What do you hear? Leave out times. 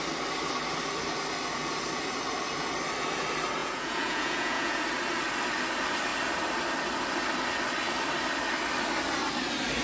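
Gas torch burning with a steady hiss of flame while heating spring steel to hardening temperature.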